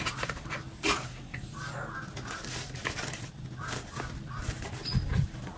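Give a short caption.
Stainless knife and fork cutting a soufflé omelette on a ceramic plate: faint soft scraping.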